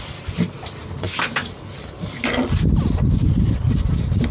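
A4 paper being handled by hand on a tabletop, creased and smoothed flat: irregular papery rubbing and sliding strokes, busier in the second half.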